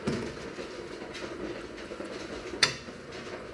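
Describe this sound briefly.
Kitchen handling noises: dishes and metal utensils clattering and clinking over a steady background noise.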